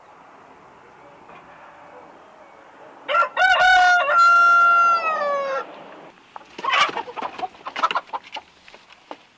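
A rooster crowing once, loud: a few short wavering notes, then a long held note that falls away at its end. A scatter of sharp clicks and knocks follows about a second later.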